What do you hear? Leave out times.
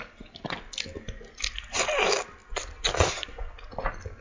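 Close-miked eating sounds: a person biting and chewing sesame-topped chicken wings and pulling the meat off the bones, in irregular short clicks and bites.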